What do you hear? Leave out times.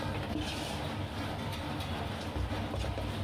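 Wooden spatula stirring and scraping spiced chicken pieces in a nonstick wok, with an occasional sharp knock of the spatula against the pan, over a steady frying hiss.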